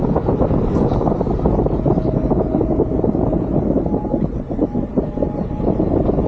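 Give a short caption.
Suzuki Jimny driving along a gravel forest track, heard from a roof-mounted camera.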